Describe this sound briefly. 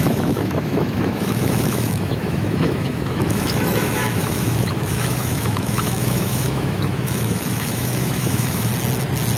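A motorcycle engine running steadily at low speed in stop-and-go traffic, with wind noise on the microphone and the sound of surrounding road traffic.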